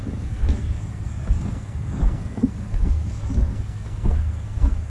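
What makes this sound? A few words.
footsteps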